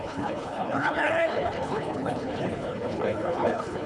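Baseball spectators and players chattering and calling out, several indistinct voices overlapping. A higher voice calls out loudly about a second in, and there is a short sharp knock near the end.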